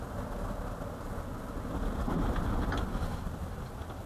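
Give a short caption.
Car interior road noise picked up by a dashboard camera's microphone while driving.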